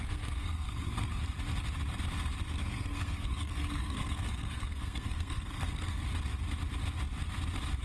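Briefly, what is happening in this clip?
Motorcycle cruising at a steady speed, its engine and the rushing wind picked up by a bike-mounted camera as an even, unchanging low rumble.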